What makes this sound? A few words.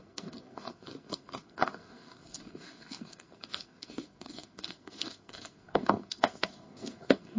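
palette knife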